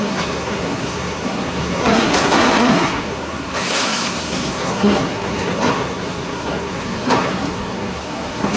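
Hyundai excavator running steadily as it breaks down concrete walls: a long crunching crash of breaking concrete and debris about one and a half seconds in, then several shorter cracks and crashes of rubble.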